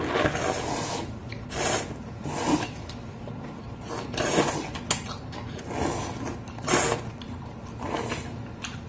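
Two people slurping ramen noodles from bowls of broth in a run of short, noisy slurps, roughly one a second.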